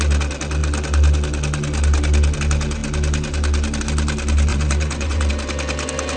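Treadle sewing machine running steadily, its needle and mechanism clattering in a fast, even rhythm.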